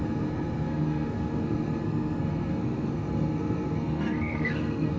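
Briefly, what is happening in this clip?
Steady drone of an Airbus A320-family airliner's jet engines and rushing air, heard inside the passenger cabin.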